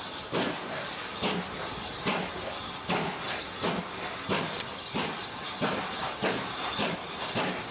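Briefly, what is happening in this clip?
Steam locomotive pulling away from a halt.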